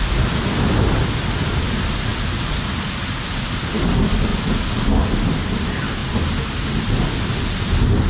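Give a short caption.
Steady rain hissing during a thunderstorm.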